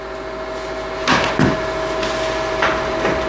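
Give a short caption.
Irregular knocks and clunks, about half a dozen, as a heavy cast-iron radiator is worked into place against its pipe fitting on a wooden floor, over a faint steady hum.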